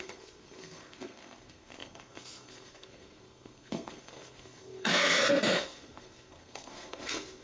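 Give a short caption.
Fingers picking and scratching at the sealed top of a cardboard tablet box in soft, scattered rustles.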